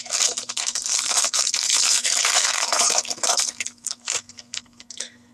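Foil trading-card pack being torn open and crinkled: a dense crackle for about three and a half seconds, thinning to a few scattered crinkles near the end.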